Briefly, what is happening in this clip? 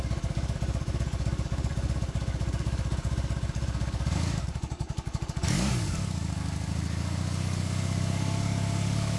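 Honda Magna's 750 cc V4 motorcycle engine running at idle with an even low beat.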